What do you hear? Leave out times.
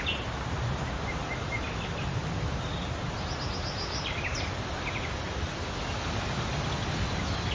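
Leaves rustling in a steady wind, with short bird chirps and calls scattered throughout.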